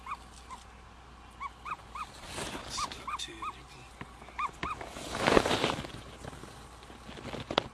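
Newly hatching ostrich chick peeping in short rising-and-falling chirps, about a dozen in the first five seconds. They are interrupted by a louder burst of rustling about five and a half seconds in, as shell and membrane are handled, and a few sharp clicks near the end.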